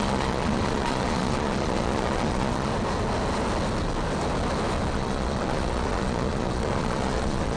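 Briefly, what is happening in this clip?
Coal hopper cars of a freight train rolling past a grade crossing: loud, steady noise of steel wheels running on the rails.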